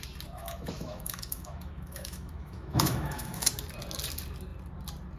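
Hands handling a laptop charging cable: soft rustles and small clicks, with a louder rustle about three seconds in and a sharp click just after.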